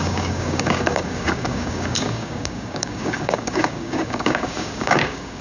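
Scattered sharp clicks and light knocks of a screwdriver turning screws out of a plastic fan housing, the metal tip and screw ticking against the plastic at irregular intervals.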